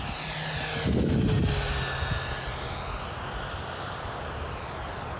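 Electric motor and propeller of an E-flite Air Tractor 1.5m RC plane whining in a low flyby, the pitch dropping as it passes about one and a half seconds in. A gust of wind buffets the microphone with a short low rumble, the loudest sound, about a second in.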